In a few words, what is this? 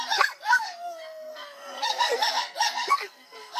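gibbon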